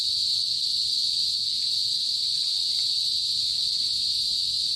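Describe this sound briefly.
Chorus of Philippine cicadas (kuliglig) giving a loud, steady, high-pitched drone.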